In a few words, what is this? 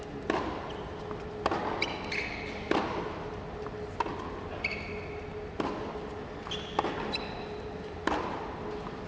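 tennis ball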